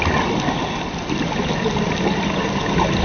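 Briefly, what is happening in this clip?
Muffled water noise heard underwater, steady and fairly quiet.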